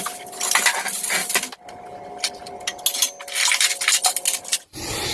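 Steel chains and hooks on an engine hoist's equalizer bar clinking and jangling as they are handled, a run of irregular light metallic clinks over a faint steady hum.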